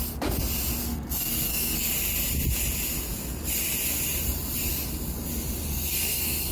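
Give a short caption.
A steady hiss that steps up and down in level a few times.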